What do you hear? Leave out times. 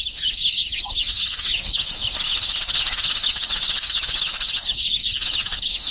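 A flock of Eurasian tree sparrows chirping constantly, many short calls overlapping into one dense chatter.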